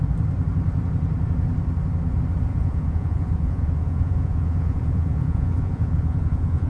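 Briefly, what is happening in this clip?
Steady low rumble of a moving vehicle's engine and road noise.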